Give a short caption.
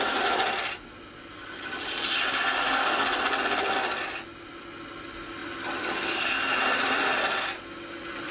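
Gouge cutting a spinning yew blank on a wood lathe, shaping the vase's neck with a steady cutting noise. It comes in repeated passes: one long cut.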